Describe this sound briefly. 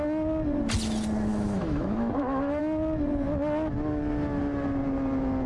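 Sport motorcycle engine heard from the rider's seat.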